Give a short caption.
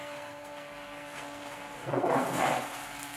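Furbulous Box automatic litter box running its Smart Clean cycle, its drum motor humming steadily under a rushing hiss as the drum turns.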